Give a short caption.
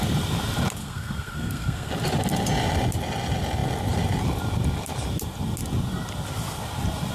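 Several sharp clicks of a lighter being struck to light a gas lantern.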